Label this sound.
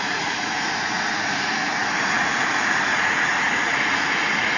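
hair dryer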